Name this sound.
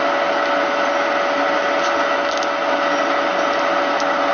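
lobster shell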